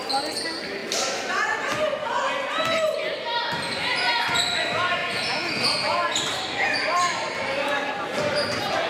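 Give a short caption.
A basketball bouncing on a hardwood gym floor amid many overlapping voices of players and spectators, all echoing in a large gym.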